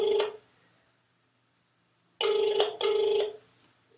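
Telephone ringback tone heard down the line by the caller: the end of one ring, then about two seconds later a double ring of two short, steady tones in quick succession, the Australian ring cadence.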